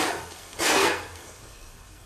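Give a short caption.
Coca-Cola foaming up after Mentos are dropped in.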